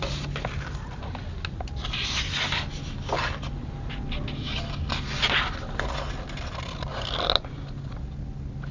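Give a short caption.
Hardcover photobook handled and opened, its thick pages turned: paper rustling and sliding in several separate strokes.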